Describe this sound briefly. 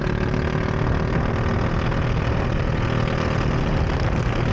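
Go-kart engine running hard, heard from the driver's seat.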